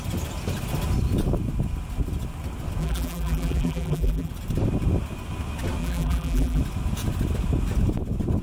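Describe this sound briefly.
Wind buffeting an outdoor camera microphone: a loud, uneven low rumble that swells and dips in gusts.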